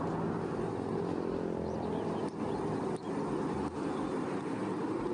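A motor vehicle engine running steadily, with two faint clicks near the middle.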